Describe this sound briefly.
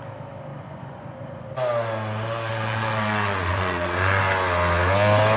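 Small off-road vehicle engine revving.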